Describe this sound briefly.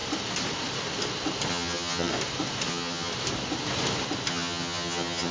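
A steady hiss scattered with many small, irregular ticks, like rain falling.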